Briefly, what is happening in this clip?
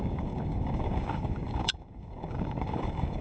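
Mountain bike riding down a dirt forest trail, heard through a helmet-mounted camera: a steady rumble of wind and tyre noise on the microphone.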